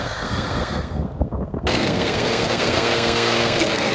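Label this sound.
lawn mower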